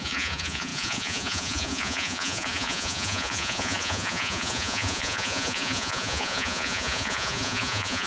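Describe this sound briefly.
Breaded chicken pieces deep-frying in hot oil: a steady, dense crackling sizzle, with one sharper click late on.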